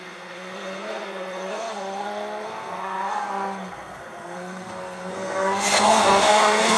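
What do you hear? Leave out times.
Citroën C4 WRC rally car at full attack on a gravel road, its engine note rising and falling again and again as the driver works through the gears. Gravel spray hisses in the loudest stretches. The car grows louder as it approaches.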